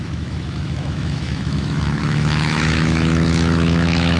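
Auster AOP.9 light aircraft's piston engine and propeller running steadily at taxi power. It grows louder over the first three seconds as the plane taxis close past, then holds steady.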